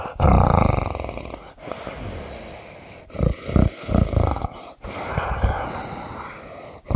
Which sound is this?
MONSTER BREATH 2
Heavy breathing
MKH 416